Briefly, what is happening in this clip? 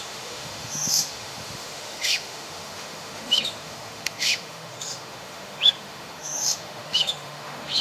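Small birds chirping.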